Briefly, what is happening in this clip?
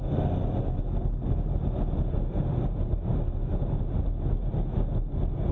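Car engine running under way with road noise.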